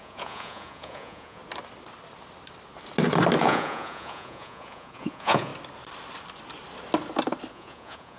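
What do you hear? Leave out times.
Socket ratchet clicking in quick runs as a car battery terminal clamp nut is loosened to disconnect the battery.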